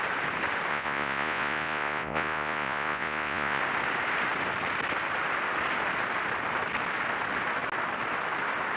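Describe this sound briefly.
Steady rush of wind and water spray on the camera of an A-class catamaran sailing through chop, with a few sharp knocks.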